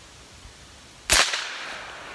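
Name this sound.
air rifle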